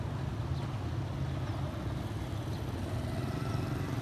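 Street traffic with motorbikes riding past, heard as a steady low rumble of engines and tyres.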